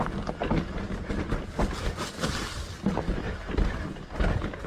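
Mountain bike clattering over rough trail: irregular knocks and rattles at an uneven pace, over a continuous low rumble.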